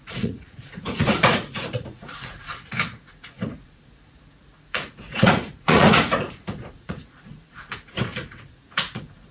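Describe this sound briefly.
Scattered knocks, clunks and rustling of things being handled, irregularly spaced.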